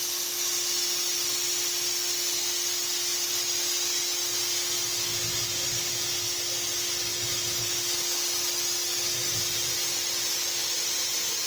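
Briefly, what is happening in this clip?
Graco HVLP paint sprayer running while spraying: a steady turbine hum under the loud hiss of air and paint from the spray gun.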